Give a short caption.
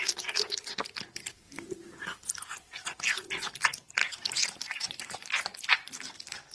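A cat eating raw meat chunks close to the microphone: a quick, wet run of chewing, biting and licking clicks.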